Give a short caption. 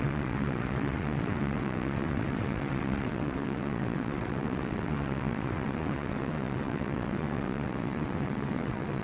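Ocean surf breaking on a beach.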